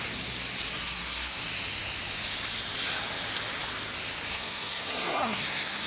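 Loud steady rustling hiss of a handheld camera being handled, with a glove or sleeve rubbing over its microphone. A short falling squeak comes near the end.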